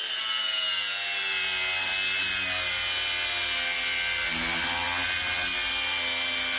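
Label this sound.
angle grinder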